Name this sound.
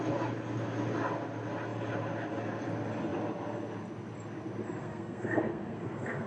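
engine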